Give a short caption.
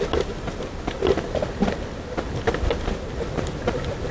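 Muffled underwater sound through a camera housing.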